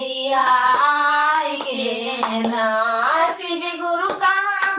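Two women singing a Shiv charcha bhajan without instruments, keeping time with steady hand clapping.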